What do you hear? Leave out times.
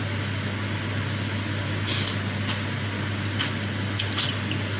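A steady low hum with constant hiss, with scattered short clicks and smacks of a person eating soupy seblak with enoki mushrooms using a wooden utensil.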